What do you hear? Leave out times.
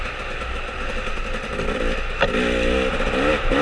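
Dirt bike engine heard on board, its pitch rising and falling with the throttle, with clatter and knocks from the bike over trail bumps.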